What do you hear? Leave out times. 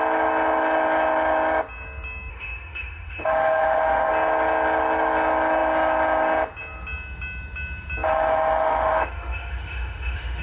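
A BNSF diesel locomotive's multi-chime air horn blows a run of long and short blasts in the grade-crossing pattern (long, long, short, long) as the freight train approaches the crossing.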